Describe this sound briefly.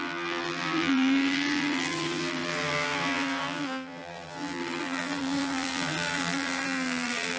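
Rally car engines at high revs on a gravel stage, in several short clips: the engine note climbs under throttle and drops back at each gear change.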